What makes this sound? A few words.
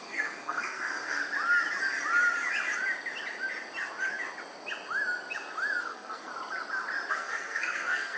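songbirds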